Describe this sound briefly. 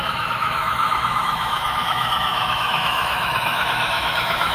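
Model train running past: the model Dash-9 diesel locomotive and its double-stack container cars rolling along the track with a steady mechanical whir and rattle.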